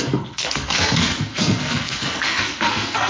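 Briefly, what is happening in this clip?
A dog's paws and claws knocking and scraping on hardwood stairs in a run of irregular thumps and clicks.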